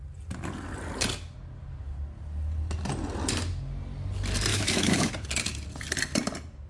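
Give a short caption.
Toy cars being unboxed by hand: plastic and cardboard packaging rustling and crinkling in a series of short bursts, with scattered small clicks.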